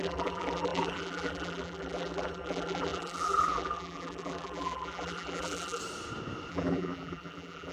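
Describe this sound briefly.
An R179 subway train pulls into the station.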